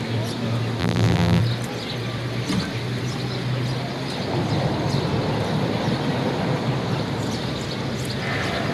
Rynek Kościuszki, Białystok, Poland - (128 BI) Rynek Kościuszki
Binaural recording of a square atmosphere during late May.
Recorded with Soundman OKM on Sony PCM D100
województwo podlaskie, Polska, 29 May 2021, 15:59